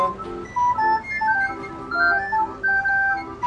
de Mayo, Centro histórico de Puebla, Puebla, Pue., Mexique - Puebla - Orgue de Barbarie
Puebla (Mexique)
Le joueur d'orgue de Barbarie